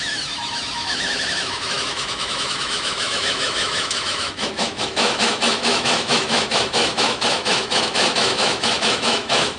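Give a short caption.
Corded electric drill running and boring into a sheet-metal panel channel, first in a long run that turns into a fast pulsing chatter.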